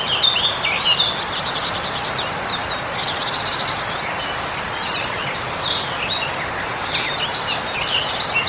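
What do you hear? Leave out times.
Songbirds singing in short, twittering phrases that come in several loose bouts, over a steady outdoor background hiss.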